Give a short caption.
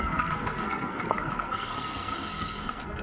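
Underwater sound of a scuba diver breathing through a regulator.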